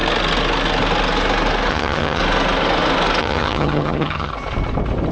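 Anchor chain paying out over the catamaran's bow windlass: a steady, dense running noise. About three and a half seconds in it gives way to a lower, uneven rumble.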